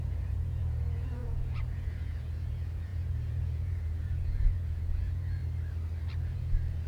Terschelling, Hoorn (nabij het wad)